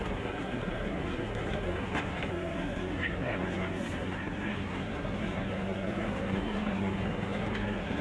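Goggomobil's two-stroke twin engine running steadily at cruising speed, heard from inside the small car's cabin, its drone holding one pitch. A single sharp click sounds a little under two and a half seconds in.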